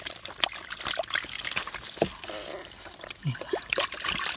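Hands scooping and squelching through wet mud and shallow water, with many small wet clicks and trickles.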